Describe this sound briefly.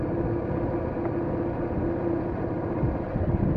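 Cruiser motorcycle engine running steadily at a constant road speed, with a constant drone, heard from the rider's seat. Wind rumbles across the microphone under the engine note.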